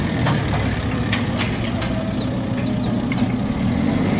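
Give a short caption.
Burning straw bales crackling and popping over the steady low running of a diesel engine, most likely the farm loader.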